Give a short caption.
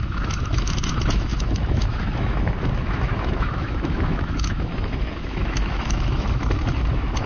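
Mountain bike descending a rocky dirt track: tyres rolling over loose stones, with frequent sharp clicks and rattles, under a heavy rumble of wind buffeting the microphone.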